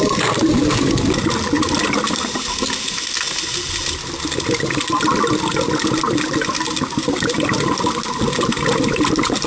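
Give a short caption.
Underwater sound.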